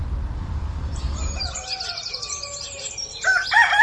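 A low rumble stops about one and a half seconds in. Then birds are chirping and calling, with one louder call near the end.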